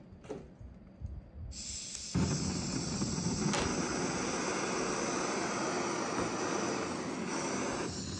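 Brass butane torch head on a gas canister: gas begins to hiss, catches suddenly about two seconds in, and then burns with a steady rushing hiss that drops somewhat in level near the end. The head has no built-in igniter, so it is lit with a separate lighter.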